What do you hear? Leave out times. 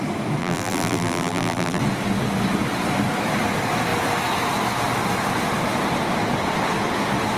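Iarnród Éireann 22000 Class InterCity diesel railcar running slowly into a station.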